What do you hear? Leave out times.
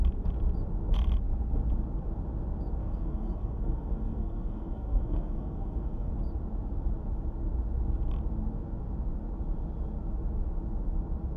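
Car engine and road rumble while driving.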